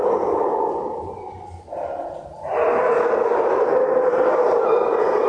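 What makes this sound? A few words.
dog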